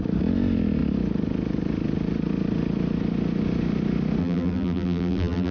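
Dirt bike engine running at high revs under load while riding, with a brief rise in revs about half a second in, heard close from a camera on the bike.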